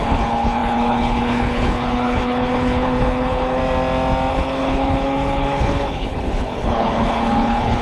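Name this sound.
car engine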